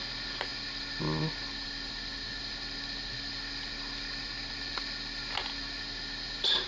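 A few sharp plastic clicks over a steady hiss, the loudest near the end, as fingers pry at the back cover of a Motorola C350 mobile phone; the cover is stuck and will not come off.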